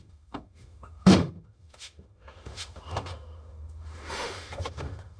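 Handling knocks and clicks, the loudest a single sharp thump about a second in, then a noisy slurp from a small plastic container of raw seafood near the end.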